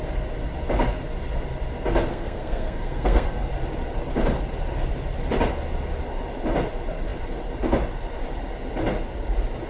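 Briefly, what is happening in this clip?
Train wheels clacking over rail joints in a steady rhythm, heard from inside the rear cab of a moving diesel railcar.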